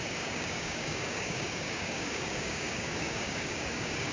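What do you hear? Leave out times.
Water rushing loudly and steadily where the San Gabriel Dam's outlet jet plunges into the flood-swollen river.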